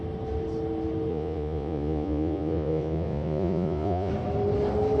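Toei 5300-series subway train's GTO-VVVF inverter whining, several tones climbing slowly in pitch as the train gathers speed, over low wheel-and-rail rumble, heard from inside the car.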